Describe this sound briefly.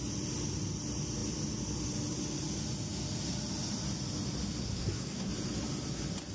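Graintec seed cleaner running steadily, its electric-driven auger pushing phacelia seed through a perforated sieve tube.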